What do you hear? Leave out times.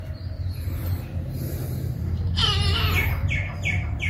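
Small birds chirping.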